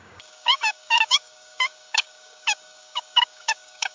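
Fast-forwarded speech: short, high-pitched chattering syllables in quick irregular bursts, starting about half a second in.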